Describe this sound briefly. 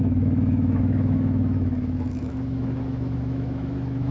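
Ducati XDiavel S V-twin engine pulling under way.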